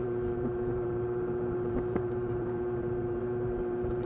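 A steady hum at one pitch with faint overtones, with a few faint clicks about two seconds in and a sharper click at the end.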